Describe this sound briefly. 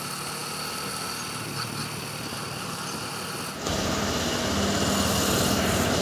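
Motorbike engine running steadily under the rider while moving along a road.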